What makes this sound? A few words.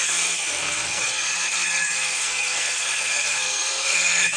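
angle grinder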